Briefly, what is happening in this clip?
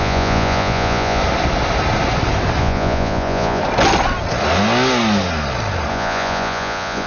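Car's engine and road noise heard from inside the cabin, steady throughout.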